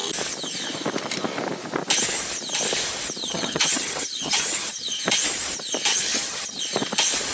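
Electric compound miter saw chopping a wooden strip into short pieces in a quick series of cuts, about two a second from about two seconds in, each cut followed by the blade motor's falling whine. Before the cuts, quieter handling noise as the board is slid into place.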